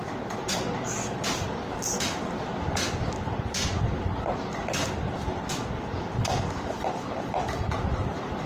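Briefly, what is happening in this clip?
Paper gift box being handled: irregular crinkles, taps and clicks of card as its flaps are opened and turned, over a steady background hiss.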